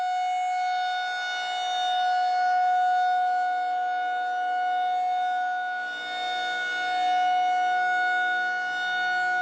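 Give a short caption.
Federal Signal 2001-SRNB rotating electromechanical outdoor warning siren sounding its full alert: one loud, steady tone.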